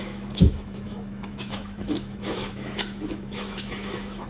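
Close-miked eating sounds: irregular wet clicks and smacks of chewing as boiled chicken meat is torn from the bone and eaten, with one dull thump about half a second in. A faint steady hum sits underneath.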